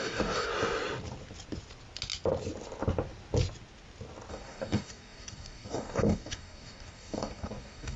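Brass wool being packed down into a brass pipe fitting with a screwdriver pressed in by hand: faint scraping with a handful of light, irregular knocks and clicks of metal on metal.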